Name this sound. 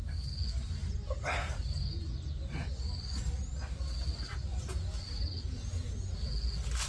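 dumbbell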